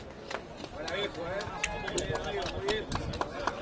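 Spectators and players shouting and calling out at a rugby match, several voices overlapping with no clear words, with scattered sharp taps and knocks throughout.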